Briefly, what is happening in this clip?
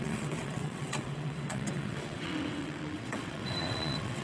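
Attempt to start a Tata Ace Gold BS6 with the ignition key: a few sharp clicks, a short hum and a brief high beep from the dashboard, with no engine catching. The battery appears too weak to turn the engine over.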